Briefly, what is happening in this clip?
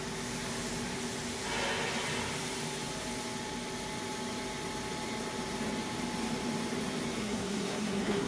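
Haas CNC lathe machining a part: the spindle and chuck spin while the tool cuts under a coolant spray, giving a steady machine hum with a few short hisses.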